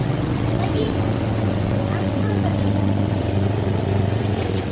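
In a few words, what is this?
lawn mower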